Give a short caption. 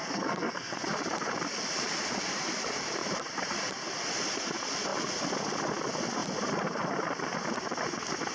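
Ocean surf breaking and washing up a sand beach.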